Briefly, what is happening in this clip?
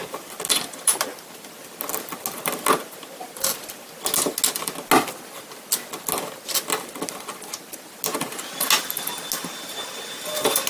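Plastic Lego bricks and plates clicking as they are pressed together and set down on a tabletop, in irregular sharp clicks.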